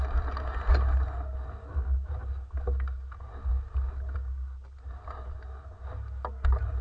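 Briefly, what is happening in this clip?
Mountain bike descending a dirt singletrack at speed: wind buffets the camera microphone with a heavy rumble, over a rough rush of tyre noise on the dirt that swells and eases, broken by sharp knocks and rattles from the bike over bumps.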